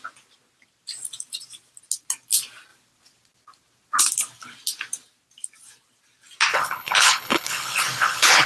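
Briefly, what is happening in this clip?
Oil paint tubes and palette being handled: scattered clicks, crinkles and short squishy rustles.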